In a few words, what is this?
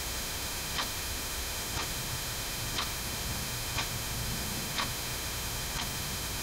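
clock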